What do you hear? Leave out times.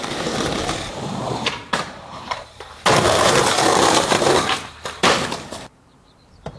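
Skateboard wheels rolling on concrete and ramp surfaces, broken by sharp clacks of tail pops and board landings. The rolling cuts off abruptly a few times.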